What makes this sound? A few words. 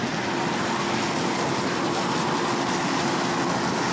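outdoor ambience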